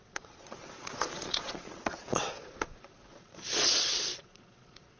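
Soft rustling and scattered clicks of handling, then a loud breathy rush lasting about a second near the end: a person breathing out close to the microphone.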